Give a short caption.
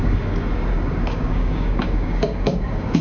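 A hammer tapping the metal of a domestic sewing machine while it is being set: about six sharp, irregularly spaced taps.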